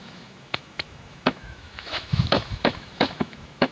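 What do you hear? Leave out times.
Knuckles knocking on a rendered wall.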